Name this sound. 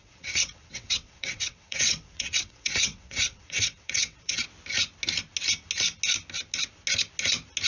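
sculpting tool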